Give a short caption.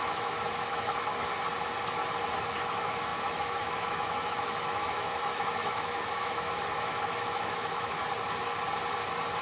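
Logik L612WM13 washing machine on an eco wash, its drum motor running with a steady whine as the drum turns.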